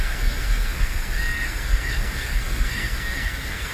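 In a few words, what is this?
birds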